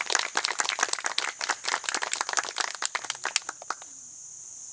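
Applause: many hands clapping irregularly, dying away about four seconds in.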